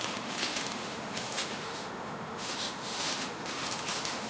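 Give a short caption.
A dog eating roast pork out of a plastic bag: irregular crinkling of the plastic and chewing.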